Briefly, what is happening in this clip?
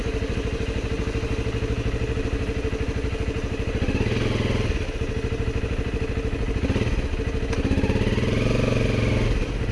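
Motorcycle engine running steadily while riding.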